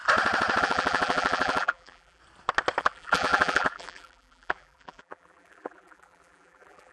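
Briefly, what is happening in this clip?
Airsoft AK-47 replica firing on full auto.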